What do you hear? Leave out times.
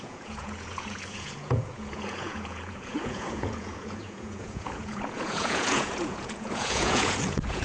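Kayak paddling on a river: paddle strokes dip and splash.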